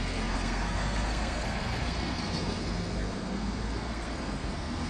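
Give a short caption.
City road traffic: cars and taxis driving past on a busy street, the noise swelling several times as vehicles go by.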